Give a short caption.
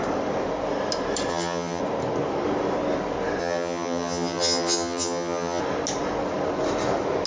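Steel Allen key clicking against the socket-head cap screws of a boring head's R8 adapter as they are tightened: a dozen or so sharp, light metallic clicks spread out at irregular intervals.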